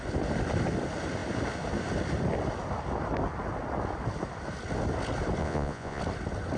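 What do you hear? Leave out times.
Gusty wind buffeting the microphone: a continuous rushing rumble, heaviest in the bass, rising and falling in uneven swells.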